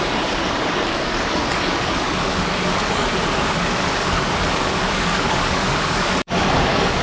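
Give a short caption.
Shallow river rushing over boulders close by, a steady rush of water.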